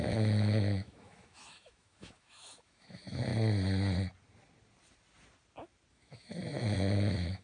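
A man snoring in his sleep: three loud, low snores, each about a second long, coming roughly every three seconds.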